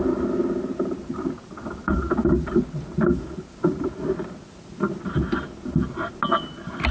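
Rally Skoda Felicia's engine running and then dying away about a second in, followed by scattered knocks, clicks and rustles inside the stripped cabin as the occupants move about and handle their helmets. A brief high tone sounds about six seconds in.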